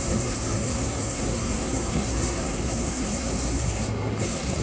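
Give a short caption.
Aerosol spray paint cans hissing as paint is sprayed onto water.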